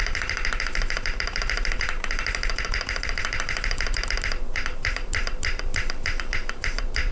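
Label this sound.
mechanical keyboard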